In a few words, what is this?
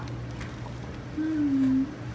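voice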